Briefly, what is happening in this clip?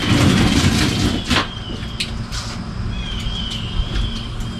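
A large cardboard box being opened by hand: packing tape pulled off with a ripping scrape, and cardboard flaps knocked and rubbed, with several sharp clicks. A bird chirps repeatedly in the background.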